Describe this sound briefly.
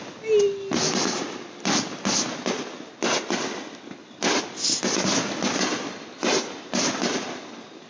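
Consumer aerial fireworks bursting overhead.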